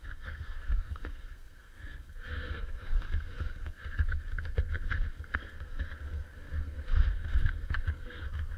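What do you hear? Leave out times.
Wide 110 mm-waist Ogso Spencer skis sliding and scraping over off-piste snow: a steady hiss over a low rumble.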